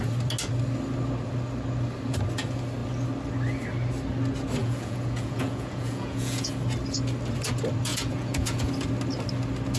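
Scattered small clicks and rattles of plastic wire-harness connectors being unplugged and cables being handled inside a vending machine, over a steady low hum.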